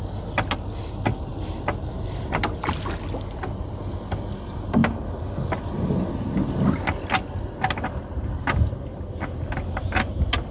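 A wet nylon cast net being handled and picked over on a wooden boat's planks: scattered, irregular light clicks and taps, a few louder knocks among them, over a low steady rumble.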